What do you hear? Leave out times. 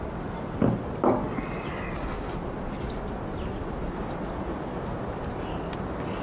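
Steady outdoor air ambience broken by sparse knocks.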